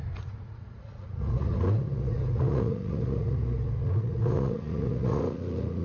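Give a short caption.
Exhaust of a 2001 GMC Yukon XL's 5.3-litre V8 through a 14-inch Magnaflow muffler (3-inch in, 3-inch out), heard at its single side-exit tip. The engine idles steadily.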